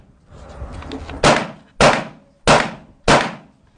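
Four shots from a 9mm semi-automatic pistol, a SAR9 METE, fired at a steady pace about two-thirds of a second apart, starting about one and a half seconds in, each with a short echo.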